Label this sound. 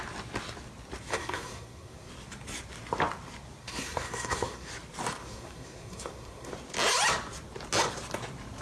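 backpack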